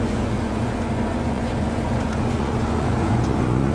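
1979 Dodge pickup's 318 V8 idling steadily, a low even hum.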